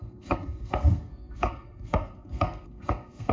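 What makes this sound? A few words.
knife chopping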